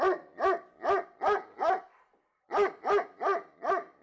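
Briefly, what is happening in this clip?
A dog barking repeatedly.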